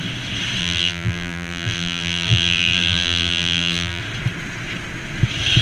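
Skis hissing and scraping over groomed snow as the skier carves turns, the hiss swelling and fading with each turn. Wind rumbles on the camera's microphone, with a few short low thumps.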